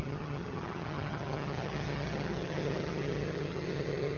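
A steady vehicle rumble, with a humming tone that comes in about halfway through.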